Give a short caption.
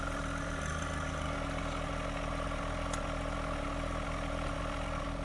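John Deere subcompact tractor's diesel engine running steadily.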